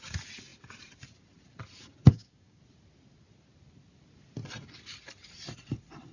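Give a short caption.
Cellophane shrink-wrap being worked off a cardboard CD box set, crinkling and crackling in many short bursts and rubs.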